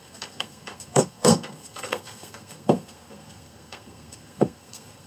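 Light hammer taps on a fine-pointed centre punch, punching small indents into a steel plate: two sharp strikes close together about a second in, another about a second and a half later, and a last one near the end, with small clicks of handling between.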